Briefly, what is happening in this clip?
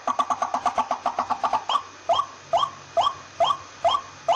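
White-breasted waterhen calling.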